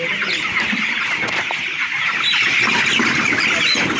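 A large flock of broiler chickens peeping and clucking together in a dense, continuous chorus that grows louder in the second half.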